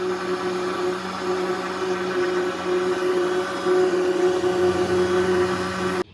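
Electric countertop blender running on a jar of mango milkshake, its motor holding a steady pitch, then switched off, cutting out suddenly near the end.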